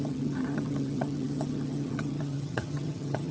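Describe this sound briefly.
Fingernail picking and peeling at a sticker on a plastic DVD case: scattered small clicks and taps, over a steady low electrical hum.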